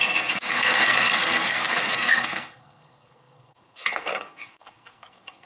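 Hand-cranked Pathé Baby 9.5mm cine projector mechanism running, a fast, dense clatter of gears, belt and film claw that stops less than two and a half seconds in. About three and a half seconds in, a short rattle of handling as the film gate is touched, then a few faint clicks.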